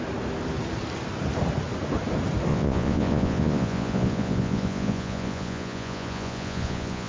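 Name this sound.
thunderstorm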